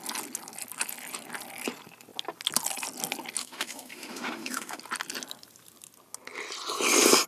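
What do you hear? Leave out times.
Close-miked chewing of sauced, crisp-fried tangsuyuk pork with crunchy vegetables, full of small crunches and wet mouth sounds.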